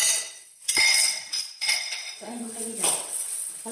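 Salvaged dishware being handled: two sharp ringing clinks about a second apart, each ringing on briefly.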